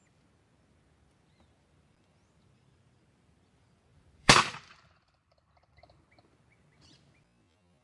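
A single rifle shot about halfway through, sharp and loud with a short ringing tail, fired at quail feeding on the ground. Faint bird chirps come before and after it.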